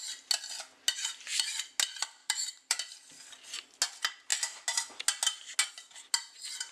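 A utensil scraping and clinking against a metal pan as a thick potato and tomato masala is scraped out into a stainless steel pressure cooker: repeated sharp clinks and scrapes, two or three a second, with the soft slide of the food.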